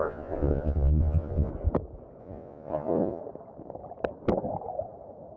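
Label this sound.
water splashing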